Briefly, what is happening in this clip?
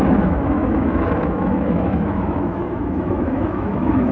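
Aircraft engine noise overhead.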